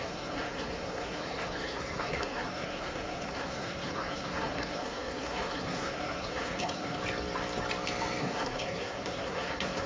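A steady mechanical hum, a small motor or pump running, with several fixed tones over a watery hiss, and a few faint ticks near the end.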